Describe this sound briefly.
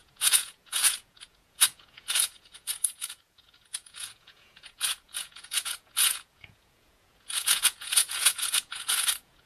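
A 6x6 speedcube being turned fast by hand: its plastic layers click and scrape in quick runs of turns, broken by short pauses.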